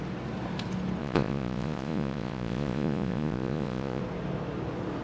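The front door latch of a Mazda BT-50 pickup clicks twice, the second click sharper and louder, as the door is pulled open. A steady low engine-like rumble runs underneath.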